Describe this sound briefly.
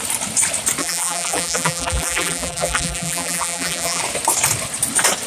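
Large hailstones, estimated at 1.5 to 2 inches, pelting hard surfaces: a dense, irregular patter of sharp clacks, some much louder than others, over a steady hiss.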